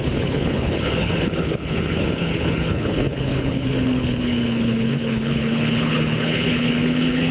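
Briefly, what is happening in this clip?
Ski-Doo Citation SS snowmobile's Rotax two-stroke twin running under way.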